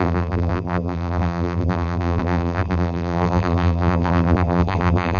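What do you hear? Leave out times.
Wind buffeting the microphone over surf breaking on a rocky seashore, a steady rough noise with uneven gusty rumbles.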